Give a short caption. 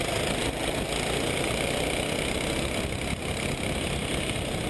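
Racing kart's engine running continuously at speed, picked up by a camera mounted on the kart itself. The sound is loud and steady, mostly a dense rushing noise with little clear pitch, and it has no breaks.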